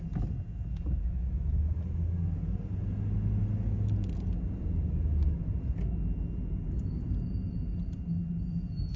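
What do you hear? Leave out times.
Low, uneven rumble of motor vehicles running close by, with a few short clicks and knocks.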